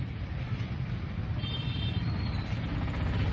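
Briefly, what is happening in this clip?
Street noise.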